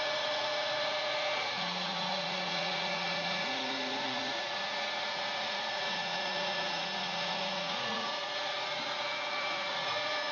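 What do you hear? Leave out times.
Router motor running steadily on a homemade drawer-slide CNC machine as it carves lettering into a wooden sign, with the stepper motors' tones stepping between pitches and gliding up and down as the axes move.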